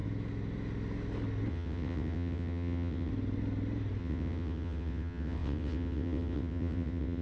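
Adventure motorcycle engine idling steadily, with a few light clicks about five and a half seconds in.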